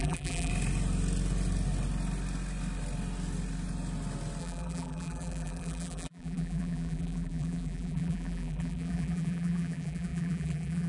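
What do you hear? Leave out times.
Tohatsu outboard motor running steadily, pushing the sailboat along under power.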